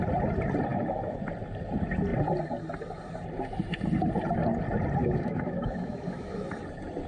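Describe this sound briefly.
Scuba diver breathing through a regulator underwater.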